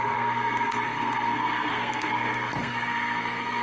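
Sizzix Vagabond 2 electric die-cutting machine running, its motor humming steadily as it feeds the cutting plates and die through its rollers. A couple of small clicks come about one second and nearly three seconds in.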